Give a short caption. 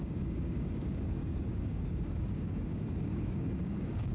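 Jet airliner's engines and airflow heard from inside the cabin: a loud, steady low rumble.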